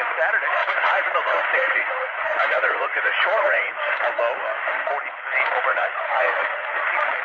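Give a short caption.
Vigurtime VT-16 kit radio playing an AM broadcast station near the top of the medium-wave band, a talking voice coming through its small speaker thin and without bass.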